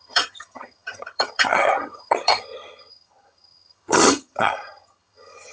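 Eating sounds: utensils clicking and knocking against bowls and dishes, with short breathy exhalations, and one loud throaty burst like a cough about four seconds in.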